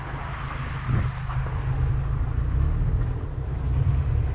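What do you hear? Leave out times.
An SUV driving along a muddy dirt track, heard from outside the vehicle: engine running with a steady deep rumble, and wind buffeting the microphone.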